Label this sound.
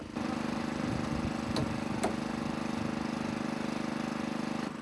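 engine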